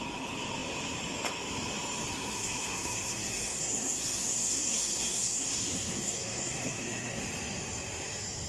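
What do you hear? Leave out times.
An E5 and E6 series Shinkansen coupled set pulling out of the station and accelerating past at close range: a steady rumble of wheels on rail with the electric traction motors' whine.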